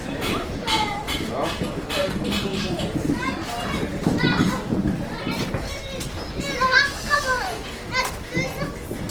derb Anboub. Quartier Barroudyine. Médina، Marrakesh, Marokko - street corner near metal workers
leaving the metalworkers' area, stand on a street corner in front of a drugstore and a boutique with stuff. Recorded with Sony PCM D-100 with built-in microphones.